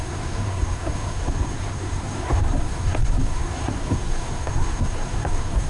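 Steady low electrical hum with a faint high steady tone, broken by irregular soft clicks and taps, about a dozen of them, most of them from about two seconds in.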